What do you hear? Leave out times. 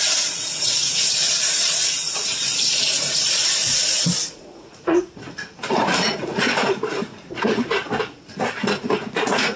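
Kitchen tap running steadily into a stainless steel sink.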